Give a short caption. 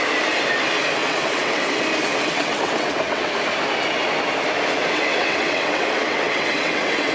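Freight train of enclosed autorack cars rolling past at a steady speed: the continuous noise of steel wheels on rail, with a faint high squeal from the wheels.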